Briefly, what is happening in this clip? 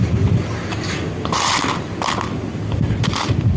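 Tiny plastic nanoblock bricks rattling and clicking against one another and a plastic tub as fingers stir through them, in several short bursts.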